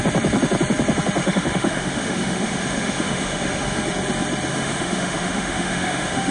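Large-scale RC Huey helicopter with an onboard sound system, running on the ground with its rotor turning: a fast, even rhythmic thudding that gives way about one and a half seconds in to a steadier hum.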